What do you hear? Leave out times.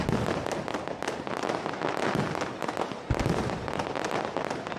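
Fireworks display: a dense, unbroken string of bangs from bursting shells.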